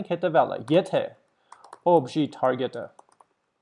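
A man talking while typing on a computer keyboard, with light key clicks between his phrases, about one and a half seconds in and again near the end.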